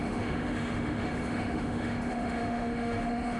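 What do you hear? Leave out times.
Steady cabin noise of a vehicle driving on a highway: a constant engine hum over low tyre and road rumble.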